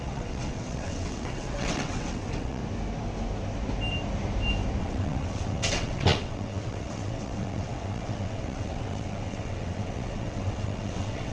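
Steady low rumble and hum of a shop interior, with a few knocks and two short high beeps about four seconds in.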